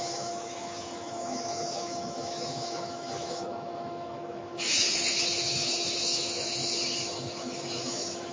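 Abrasive paper rubbing against the rim of a sycamore bowl spinning on a wood lathe: a steady sanding hiss that drops away for about a second near the middle and comes back louder. Under it runs a steady machine hum.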